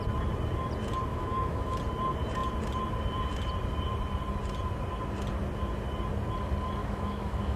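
Distant rumble of the Union Pacific work train's five diesel locomotives working to hold a heavy train on the steep grade, with a steady, slightly pulsing high tone over it and a sharp click right at the start.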